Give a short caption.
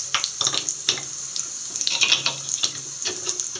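Tap running into a bathroom sink.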